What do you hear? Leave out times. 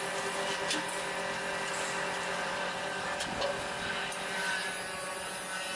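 Scattered clicks and knocks of the thresher's red sheet-metal cover and hood being handled and fitted, over a steady low hum.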